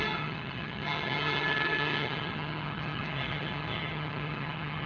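Steady hum of a diesel injection pump test bench running, with a horn-like tone sounding over it from about one to two and a half seconds in.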